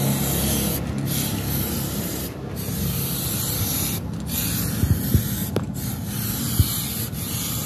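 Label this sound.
spray can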